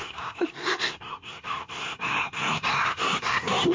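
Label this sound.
dog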